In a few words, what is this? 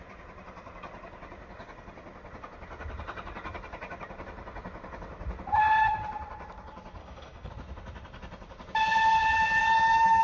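steam train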